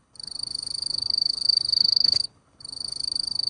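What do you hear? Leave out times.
Mottled bush cricket (Eurepa marginipennis), a katydid, calling.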